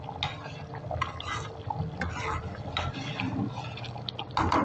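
Metal ladle stirring and scraping a thick coconut milk mixture in a metal pan, with a wet sloshing sound and occasional scrapes and clinks. A quick run of knocks against the pan comes near the end. The sticky, gloopy stirring marks the mixture thickening as it cooks down.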